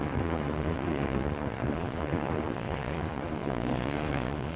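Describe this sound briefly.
Wind rushing over the microphone of a moving motorbike, over the bike's engine and tyre noise running steadily.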